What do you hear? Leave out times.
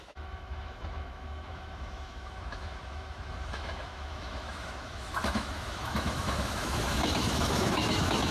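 Kintetsu limited express electric trains running through a station, the wheels giving a rapid clickety-clack over the rail joints. The clatter builds, fades through a quieter middle stretch.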